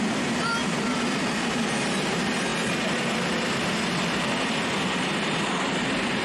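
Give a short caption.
A long freight train of 32 tank wagons rolling past close by: a loud, steady rumble of steel wheels on the rails that keeps up without a break.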